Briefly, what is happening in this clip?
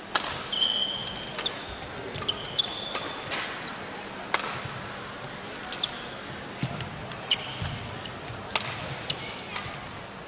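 Badminton rally.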